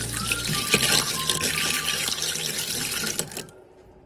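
Hand-cranked rotary egg beater whisking milk, egg and melted butter in a plastic bowl: a steady liquid churning and splashing that stops about three and a half seconds in.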